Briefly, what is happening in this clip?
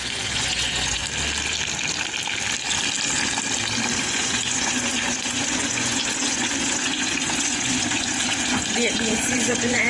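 Saltfish and tomato frying in oil in a pot, a steady sizzle, stirred with a metal spoon.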